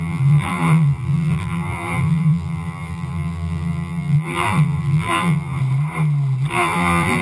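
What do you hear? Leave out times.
Sea-Doo personal watercraft engine running at high revs over choppy water, its pitch dipping and surging as the hull hits the waves.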